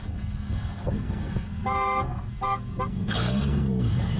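A car horn honks three times, a longer toot then two short ones, as the drag-race start signal, over a steady engine idle. About three seconds in, engines rev up hard for the launch, their pitch climbing, dipping at a shift, then climbing again.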